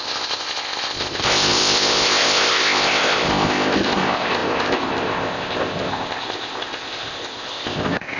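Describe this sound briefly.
Thunderstorm with close thunder over steady rain.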